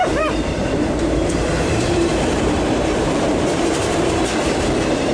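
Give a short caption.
Empty autorack freight cars rolling past close by: a steady, loud rumble and rattle of steel wheels on the rails, with a steady whine running under it.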